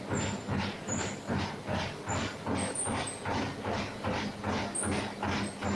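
Four-colour flexo printing and die-cutting machine for paper cup blanks running, with a steady rhythmic stroke about twice a second over a faint steady hum.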